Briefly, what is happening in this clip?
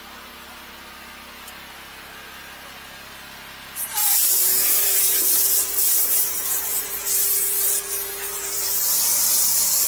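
A 13-horsepower high-pressure drain jetter. Its engine runs with a steady hum.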